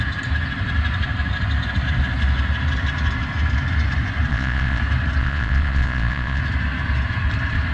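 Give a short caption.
Steady running noise of a train in motion: a continuous low rumble with a constant higher hum over it, unchanging throughout.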